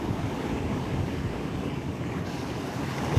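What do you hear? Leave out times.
Sea waves at high tide breaking against and washing around large rocks: a continuous rush of surf and foam that swells as each wave comes in.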